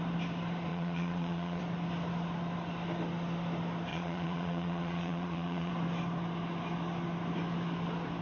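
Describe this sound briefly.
Interior sound of a Tokyo Metro Ginza Line 1000-series subway car running through the tunnel: a steady rumble of wheels on rail under a constant low hum, with occasional faint ticks.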